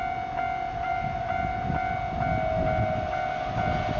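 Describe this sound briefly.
Kintetsu 22000 series limited-express electric train approaching and passing at speed.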